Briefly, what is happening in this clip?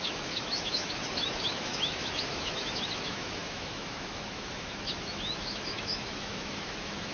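Forest ambience.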